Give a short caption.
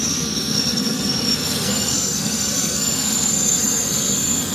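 Small gas turbine of a radio-controlled model jet running: a steady rush under a high whine that slowly climbs in pitch.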